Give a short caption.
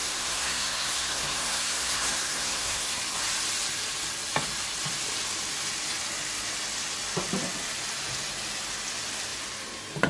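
Curry chicken sizzling in a nonstick pot as it is stirred with a wooden spoon.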